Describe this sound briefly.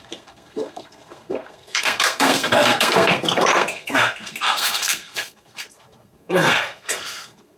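Hurried rummaging through kitchen cabinets: cabinet doors and objects knocking and clattering.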